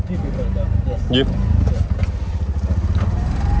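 Tuk-tuk (auto-rickshaw) engine running with a steady low chug, heard from inside the cab.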